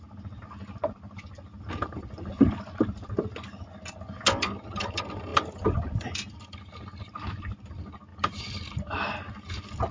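Water splashing and dripping, with scattered knocks and clatter on the wooden boat, as a hooked fish is hauled in on a handline and brought aboard.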